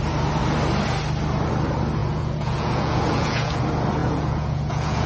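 Hot-water carpet extraction wand sucking water and air out of the carpet: a steady rushing hiss over the low, even drone of the extraction machine, easing briefly every second or so as the wand changes stroke.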